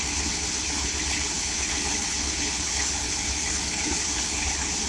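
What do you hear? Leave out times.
Lifted Jeep's engine running at low revs, a steady low drone as the Jeep crawls over a boulder.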